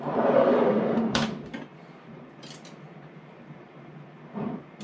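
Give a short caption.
Kitchen handling noise from glass mason jars of raw-packed sausage.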